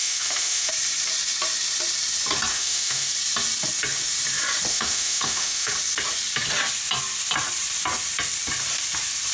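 Diced onion sizzling in hot oil in a stainless steel pot with browned pork and garlic, a steady frying hiss. From about two and a half seconds in, a spatula stirs and scrapes through it, knocking on the pot about twice a second.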